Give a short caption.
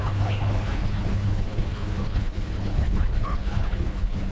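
De Havilland Canada DHC-6-300 Twin Otter's twin turboprop engines and propellers running with a steady low drone as the aircraft taxis along the runway.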